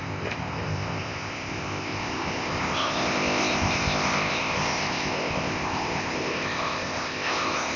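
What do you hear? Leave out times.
Congested city road traffic: engines and tyres of slow-moving vehicles making a steady rush over a low hum.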